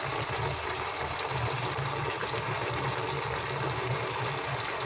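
Jackfruit curry simmering in a kadhai, a faint steady hiss and bubble of the cooking sauce, with no stirring.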